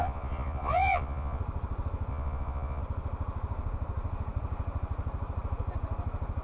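Small moped engine running steadily with an even, rapid low pulse. Near the start a person gives two short high-pitched cries, the second, about half a second in, the loudest sound.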